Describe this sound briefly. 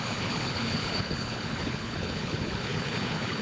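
Slow freight train passing.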